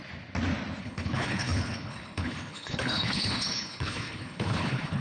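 Basketball bouncing on the court as it is dribbled, a sharp bounce every half second to second, with a few short high squeaks of sneakers on the floor about three seconds in.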